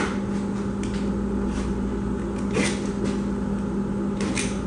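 Utility knife cutting through the gasket at the corners of a toaster's sheet-metal panel: a few faint, short scrapes over a steady low hum.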